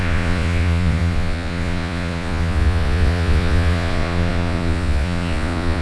Cahors, Boulevard Gambetta, Rouge Piéton
Cahors, France, 11 June